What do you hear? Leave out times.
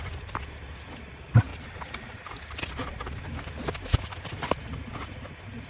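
Coloured pencil scratching in short strokes on tracing paper, faint, broken by scattered light taps and rustles.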